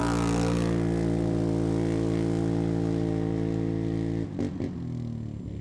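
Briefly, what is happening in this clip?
ATV engines of a Can-Am Renegade 800X and a Polaris Predator 500 revving hard in a drag race, the pitch climbing in surges as they accelerate.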